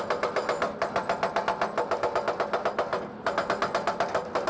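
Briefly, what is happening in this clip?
Excavator-mounted hydraulic rock breaker hammering its chisel into rock: rapid, evenly spaced blows in a steady run, broken by a few brief pauses.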